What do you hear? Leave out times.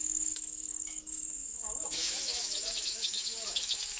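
Crickets trill steadily throughout.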